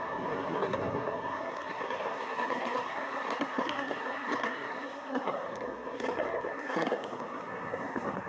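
Skateboard wheels rolling along a concrete sidewalk: a steady rolling rumble broken by frequent irregular sharp clicks.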